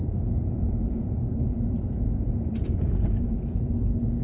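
Cabin noise of a Hyundai Venue cruising on a highway: a steady low rumble of tyres and engine with a constant low hum.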